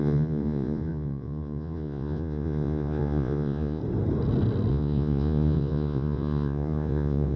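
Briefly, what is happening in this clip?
Zierer steel roller coaster train rumbling along its track.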